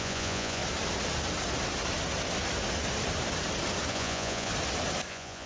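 Steady rush of a waterfall. It cuts off abruptly about four and a half seconds in, leaving a quieter hiss.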